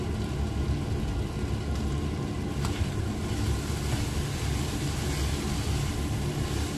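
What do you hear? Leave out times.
Carrots, potatoes and meat cooking in a non-stick wok over a steady low machine hum.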